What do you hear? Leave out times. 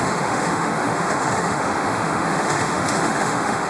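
Steady road and engine noise inside a bus cabin moving at highway speed.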